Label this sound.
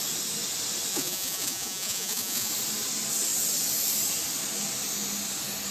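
spray gun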